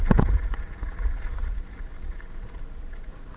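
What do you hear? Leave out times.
Mountain bike rolling fast downhill over gravel, with a steady crunch and rattle of tyres and bike and a rumble of wind on the microphone.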